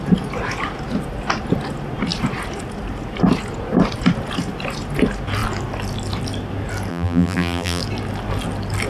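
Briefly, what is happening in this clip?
Close-up food-preparation sounds: a metal spoon stirring and scraping a wet minced-meat and scallion filling in a plastic bowl, heard as a series of small sharp clicks, squelches and taps.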